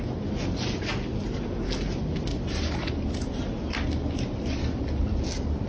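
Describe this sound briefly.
Footsteps on dry fallen leaves, a few irregular crackles over a low steady rumble.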